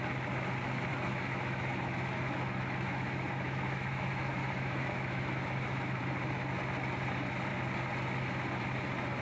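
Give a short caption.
Engine-driven double-blower corn sheller running steadily under load as cobs are fed in: a constant low hum from the small engine and drum under a dense rushing noise of threshing and blowing.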